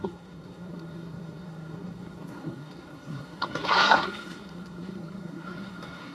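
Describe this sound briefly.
Off-road vehicle's engine running at trail-crawling speed, heard from inside the cab as a steady low drone, with occasional sharp knocks and rattles from the rough trail.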